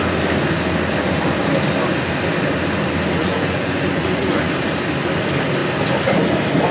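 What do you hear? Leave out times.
Walt Disney World monorail running along its beam, heard from inside the car.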